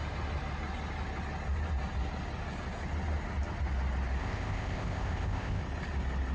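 Diesel engine of a heavily loaded Mercedes-Benz truck and trailer pulling uphill under load: a steady low rumble that swells a little now and then.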